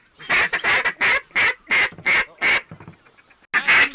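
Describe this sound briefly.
Hand-blown waterfowl call.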